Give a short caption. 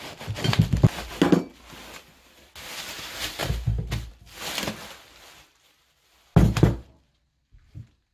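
Rustling and thunks of a parcel being handled and an exhaust silencer being unwrapped from bubble wrap.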